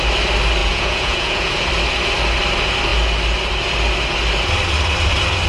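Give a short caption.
Metal lathe running steadily under power while an aluminium part is turned, with a steady whine over the motor's hum.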